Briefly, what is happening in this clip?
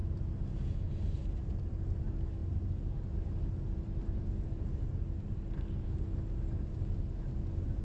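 Long-distance coach bus running steadily down a highway, heard from inside the cabin: an even low drone of engine and road noise with a constant hum, unchanging throughout.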